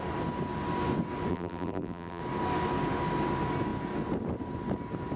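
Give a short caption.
Car ferry's engines and propellers working at the stern as the ship gets under way: a loud, steady rumble and churn of water, with a steady high-pitched tone over it.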